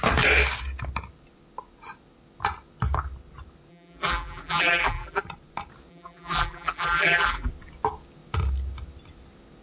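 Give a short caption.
Chef's knife cutting a green bell pepper on an end-grain wooden cutting board: crisp crunching cuts, each with a dull knock of the blade on the wood.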